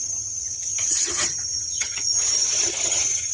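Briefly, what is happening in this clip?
Insects trilling steadily in a high-pitched buzz, with irregular clinks and scrapes of a metal ladle against a pot as boiled clams are scooped out into a bamboo basket.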